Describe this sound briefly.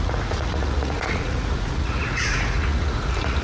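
Cats eating from a plastic food tub: small clicks and knocks of chewing and of the tub being nudged.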